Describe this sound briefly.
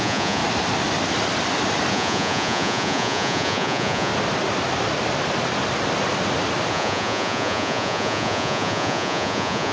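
A fast mountain river rushing over boulders in white-water rapids.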